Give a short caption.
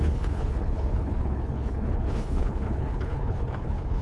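Car cabin ambience: the steady low rumble of a car heard from inside.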